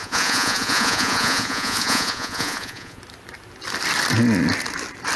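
Clear plastic bag crinkling as hands handle it and rummage through the Lego pieces inside, easing off for a moment partway through. A short hum from a voice near the end.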